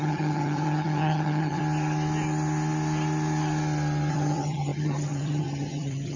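Motorboat engine running steadily at speed, an even drone, that eases off and drops slightly in pitch about four and a half seconds in as the boat slows.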